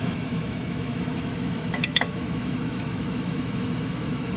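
A steady low mechanical hum, with two sharp clinks close together about two seconds in, as a utensil strikes the pan while the koftas are put back into the gravy.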